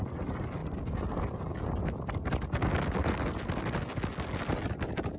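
Wind buffeting the microphone of a phone carried on a moving motorbike, a loud steady rush with gusty flutters, over low road and engine noise.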